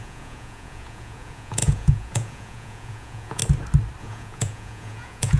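About eight separate clicks of a computer mouse and keyboard at irregular spacing, as facets of a 3D model are paint-selected with shift and left click.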